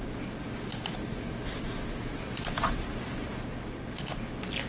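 Three faint pairs of computer mouse clicks, each a press and release of the button, about a second and a half apart.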